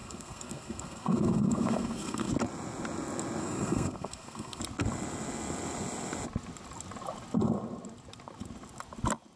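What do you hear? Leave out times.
Muffled underwater sound of water moving around a camera held just below the surface while snorkeling.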